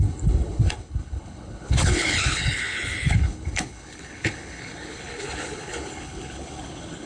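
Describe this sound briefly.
A cast with a baitcasting reel.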